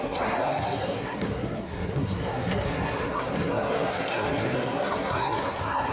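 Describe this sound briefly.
Basketball being dribbled on a hardwood gym floor, with sneakers squeaking, during live play. Crowd and player voices echo through the gym around it.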